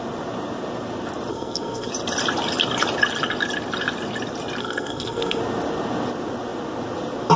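Water poured from a glass measuring cup into an empty stainless steel stockpot, heard as a faint trickle and drips starting about two seconds in. Near the end comes a single short, sharp click.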